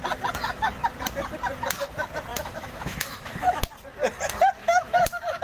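Sharp slaps of a hand striking a person, coming irregularly a few times a second, over a busy chattering of birds.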